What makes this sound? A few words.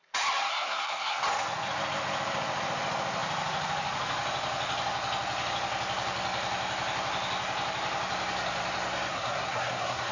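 motorcycle engine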